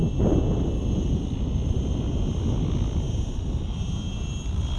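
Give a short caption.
Electric Align T-Rex 760X RC helicopter in flight.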